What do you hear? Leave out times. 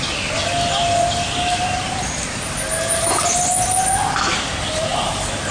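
Birds calling.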